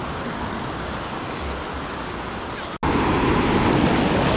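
Steady rush of surf on a sandy beach. After a sudden cut about three seconds in comes louder churning and splashing of seawater around legs wading through the breaking waves in the shallows.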